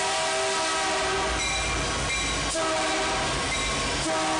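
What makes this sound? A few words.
train horn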